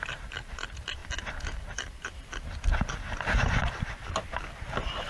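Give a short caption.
Irregular light knocks and clicks from a plastic fishing kayak and the gear on it as it rocks on the water, over a low rumble.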